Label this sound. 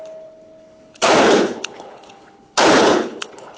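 pistol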